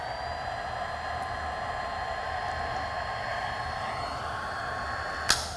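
Electric hot knife running while it sears the cut end of a zipper tape: a faint, steady high whine that rises slightly as it comes on, holds for about five and a half seconds, and ends with a click.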